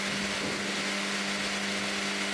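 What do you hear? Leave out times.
Fimaksan sawmill line of a tandem band saw and hydraulic log carriage running with a steady machine hum and higher whining tones that come and go. A few heavy knocks stand out.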